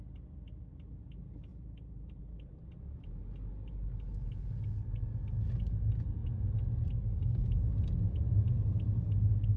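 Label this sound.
car turn signal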